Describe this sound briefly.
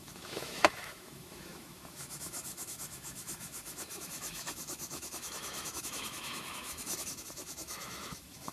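Colored pencil scratching on paper in stretches of quick back-and-forth shading strokes, with short pauses between them.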